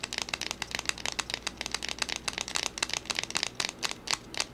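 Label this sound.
tapping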